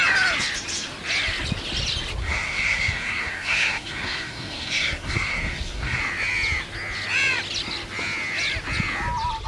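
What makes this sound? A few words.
birds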